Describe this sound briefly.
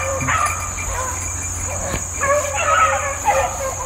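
Pack of beagles baying as they run a rabbit's trail: several hound voices overlapping.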